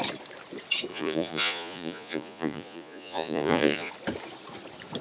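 Water slapping against the side of a boat, broken by irregular short knocks.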